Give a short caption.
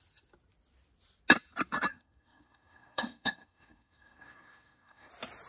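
Metal lid being fitted onto a small camping cook pot: a few sharp clinks and clanks.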